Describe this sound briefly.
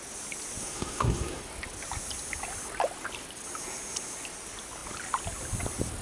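Kayak being paddled quietly: soft paddle strokes and water moving against the hull.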